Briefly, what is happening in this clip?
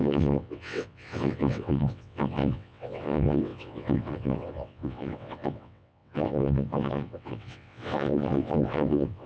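Small fishing boat knocking and rustling in irregular bursts while an angler works a big tuna on rod and reel.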